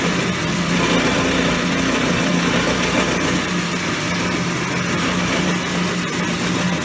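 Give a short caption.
Cobbler's finishing machine running with a steady hum, its polishing wheels spinning as a boot's sole edge is pressed against them for polishing.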